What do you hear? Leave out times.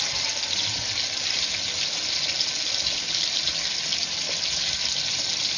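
Steady hiss of a steaming stainless-steel pot on the stove while it is stirred, with a few sharp clinks of the metal ladle against the pot.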